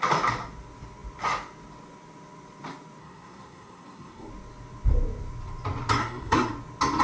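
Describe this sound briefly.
Kitchen handling noises: scattered knocks and clunks of wood and kitchenware being picked up, moved and set down, in several clusters, with dull low thumps among them. A faint steady tone hums underneath.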